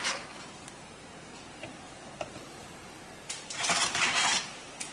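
Eggs being set into the perforated plastic tray of an electric egg cooker: light clicks and knocks of eggshell on plastic. A short knock right at the start, a few soft ticks, then a louder cluster of knocks about four seconds in as another egg is settled into place.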